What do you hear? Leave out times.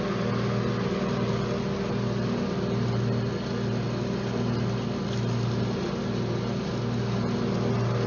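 Lawn mower engine running steadily at working speed.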